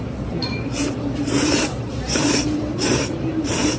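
A person slurping ramen noodles: a run of about five short, hissing slurps, one every half second or so, the louder ones in the second half.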